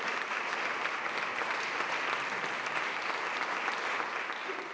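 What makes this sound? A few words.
applause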